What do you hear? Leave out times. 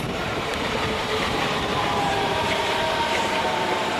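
Kintetsu electric commuter train running along the platform with a loud steady rumble.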